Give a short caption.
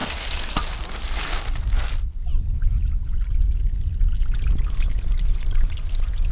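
Water poured in a thin stream from a copper jug, trickling and splashing over rainbow trout rinsed by hand in a stainless steel basin.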